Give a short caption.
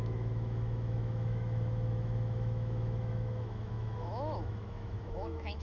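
New Flyer C40LF transit bus's natural-gas engine heard from inside the cabin.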